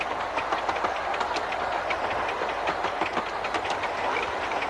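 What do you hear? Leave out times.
Romney, Hythe & Dymchurch Railway No.5, a 15-inch gauge steam locomotive, running along the line: a steady rush of running noise with many quick clicks of wheels over the rail.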